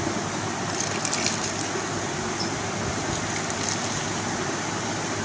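Clear soda poured into a glass of strawberry drink over crushed ice, fizzing with a few faint crackles of bursting bubbles, over a steady background hiss.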